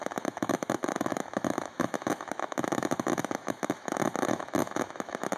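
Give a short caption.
Fireworks grand finale.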